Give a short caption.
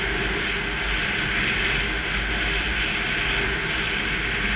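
Snowmobile engine running steadily at cruising speed, heard from the rider's position, with a continuous rush of wind over the microphone.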